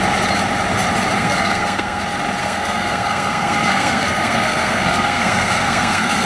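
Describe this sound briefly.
Four-cylinder diesel engine of a John Deere 6130R tractor running steadily under load while pulling a six-row maize planter, with a steady hum over it.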